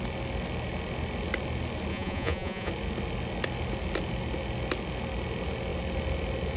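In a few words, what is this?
cardboard box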